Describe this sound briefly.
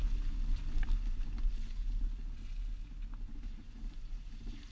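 A Jeep driving, heard from a mirror-mounted camera: a heavy, uneven low rumble of wind buffeting the microphone over engine and tyre noise.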